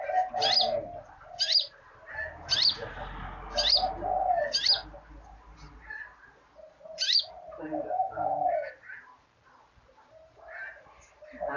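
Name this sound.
songbird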